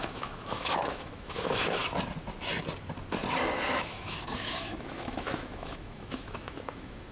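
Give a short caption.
Cardboard phone box being handled and opened: a series of short cardboard rubs and scrapes as the box is turned and its lid flap lifted.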